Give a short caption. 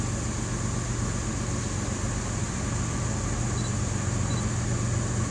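Norfolk Southern freight train approaching: the diesel locomotives' low engine drone grows steadily louder.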